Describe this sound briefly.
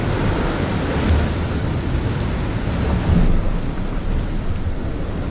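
Sea surf washing and surging against the rocks below, rising and falling, with wind buffeting the microphone in low rumbling gusts.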